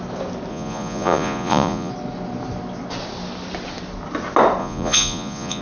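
A handful of scattered metallic clinks and knocks from a steel vise handle being handled at a CNC milling machine's vise, the loudest near the end, over a faint steady hum.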